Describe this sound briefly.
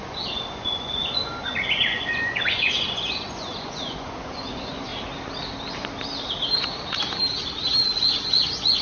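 Several small songbirds singing at once in a chorus: overlapping high phrases of chirps, short whistles and quick up-and-down notes, coming one after another with short gaps.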